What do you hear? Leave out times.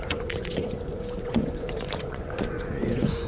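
Motorized kayak's trolling motor running with a steady hum. Scattered small clicks and splashes of choppy water play over a low wind rumble on the microphone.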